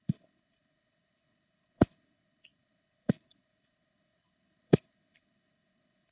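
Four sharp, single clicks, each about one and a half seconds from the next, with silence between them.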